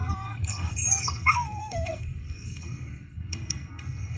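A dog whining: a few drawn-out high whimpers in the first two seconds, the last one sliding down in pitch, followed by a few faint clicks.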